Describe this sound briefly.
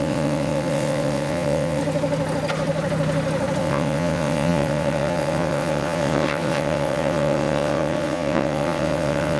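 A steady engine-like running sound that holds one pitch throughout, with a few faint clicks.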